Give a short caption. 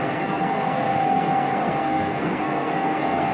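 Electric suburban passenger train running at speed, heard from inside the carriage: a steady rolling noise of wheels on track with a constant motor whine over it.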